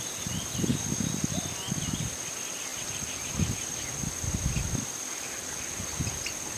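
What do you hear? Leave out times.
Forest ambience.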